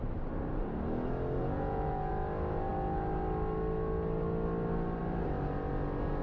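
Mercedes-AMG GT R Pro's twin-turbo V8 with an FI straight-pipe exhaust, heard from inside the cabin at full throttle at Autobahn speed. A kickdown from seventh to fifth sends the revs climbing about half a second in, then the engine pulls hard and shifts quickly up into sixth about five seconds in.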